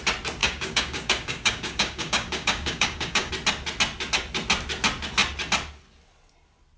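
Low-angle hand plane fitted with a 25° blade, run on its side along a shooting board and slicing the end grain of a hardwood strip. Quick, even strokes, about four or five a second, stop about five and a half seconds in.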